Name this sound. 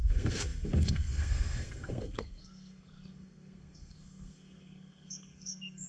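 boat, bird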